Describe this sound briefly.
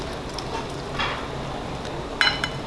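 Metal ladle clinking in a steel pot as sauce is scooped out: several sharp clinks.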